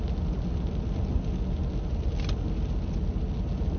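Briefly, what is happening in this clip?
Steady in-cabin engine drone and tyre noise of a vehicle driving on a wet road.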